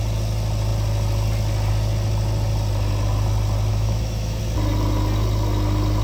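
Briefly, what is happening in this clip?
Diesel tractor engine running steadily as it pulls a loaded trailer of mud away.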